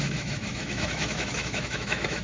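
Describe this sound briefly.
Badger-hair shaving brush swirling and rubbing lather over a bearded face, a steady soft scrubbing.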